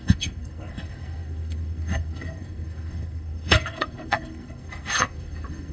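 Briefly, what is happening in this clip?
A steel tire iron clinking and scraping against the steel wheel rim of a Farmall Super A as the stuck tire bead is pried over the rim. Sharp metallic clicks and knocks come at irregular intervals.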